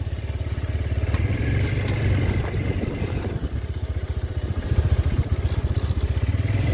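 Side-by-side UTV engine running with a fast low pulsing, getting louder about halfway through, as it tows a snowmobile that won't start.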